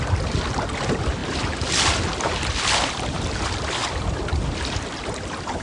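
Wind buffeting the microphone, a low irregular rumble, with two brief hissing rushes just under two and about two and a half seconds in.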